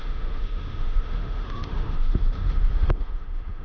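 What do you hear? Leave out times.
Water sloshing and splashing around a stand-up paddleboard and its paddle, with wind buffeting the action camera's microphone.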